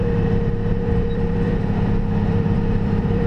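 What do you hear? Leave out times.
New Holland TM165 tractor's diesel engine running at steady revs as it drives and ploughs snow, heard from inside the cab, with a steady whine over the engine note.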